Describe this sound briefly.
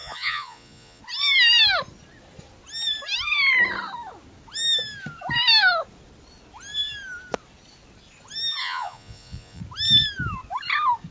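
Kitten meowing over and over.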